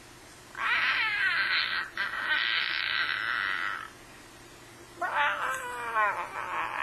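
A girl's voice giving two long, high-pitched wails, one about half a second in lasting some three seconds and a shorter one about four and a half seconds in.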